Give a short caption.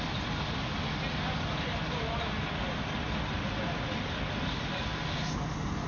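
Fire apparatus engines running steadily at a fire scene, a constant low drone with a steady hum, with voices talking faintly underneath.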